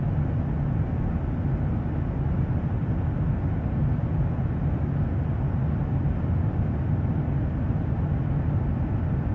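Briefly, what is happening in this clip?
Airplane cabin noise in cruise flight: a steady, deep rushing drone of engines and airflow, with most of its weight in the low end and little treble.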